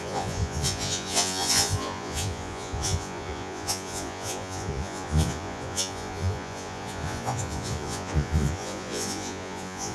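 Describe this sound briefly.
Fork mashing ripe bananas in a stainless steel bowl: faint, irregular clicks and scrapes of the tines against the metal.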